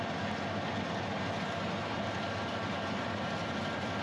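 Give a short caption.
International Harvester 1206 tractor's turbocharged six-cylinder diesel running steadily under load, pulling a MacDon 4000 mower conditioner cutting thick alfalfa-grass hay.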